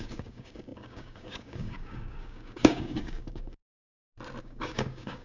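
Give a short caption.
Hands working open a package: scraping, tearing and crinkling of the packaging with scattered sharp knocks and clicks.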